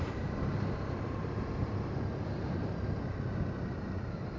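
Motorcycle engine running steadily as the bike rides along at low speed, with a brief hiss right at the start and the sound growing slightly quieter near the end.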